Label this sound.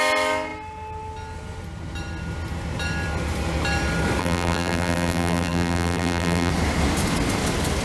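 train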